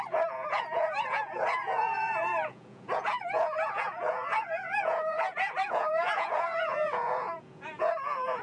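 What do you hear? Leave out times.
Several Siberian Huskies howling together inside a car, overlapping voices wavering up and down in pitch, with three short breaks.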